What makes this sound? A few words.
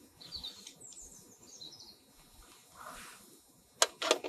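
handling noise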